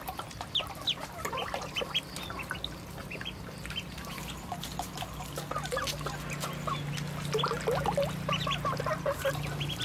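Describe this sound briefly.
A brood of ducklings peeping.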